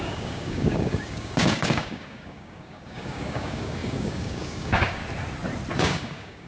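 Aerial firework shells bursting overhead: a close double bang just under two seconds in, then single bangs at about five and six seconds, with low rumbling in between.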